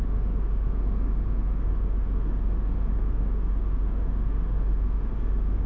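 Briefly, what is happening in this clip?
Steady low rumble of a car idling while stopped, heard from inside the cabin.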